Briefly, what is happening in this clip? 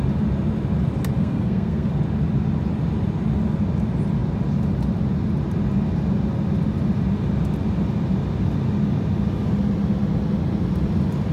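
Steady low roar of a jet airliner's engines and airflow heard inside the cabin in flight.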